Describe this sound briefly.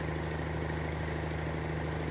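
Band sawmill running steadily while its blade saws a large block of suar wood, a level machine hum.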